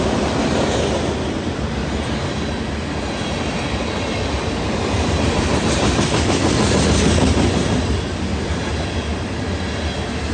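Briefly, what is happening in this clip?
Freight cars of a Norfolk Southern train rolling past at speed: a steady rumble with the wheels clacking over rail joints. The loudness swells and eases as the cars go by.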